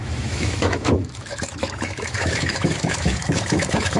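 Water pouring from a plastic jug into a shallow plastic tray waterer, splashing in quick, uneven pulses.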